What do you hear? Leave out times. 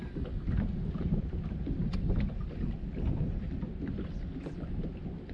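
Wind rumbling on the microphone, with water slapping against the hull of a small fishing boat and scattered light knocks.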